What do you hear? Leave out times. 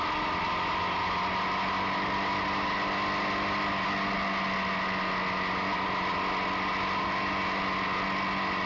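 Motorcycle engine running while riding, heard from on board, its pitch rising and falling several times with the throttle through the bends, over a steady rush of wind and road noise.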